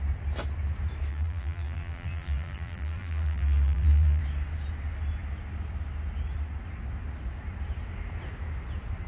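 Wind buffeting the phone's microphone as a low rumble, louder about four seconds in, with small birds chirping in the background.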